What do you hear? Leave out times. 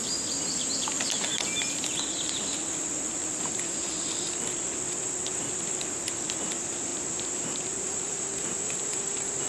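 Steady, faint high-pitched insect chorus, crickets.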